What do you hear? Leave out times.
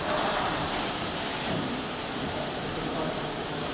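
Steady rushing noise of the sea and surf at the shore, with no distinct events.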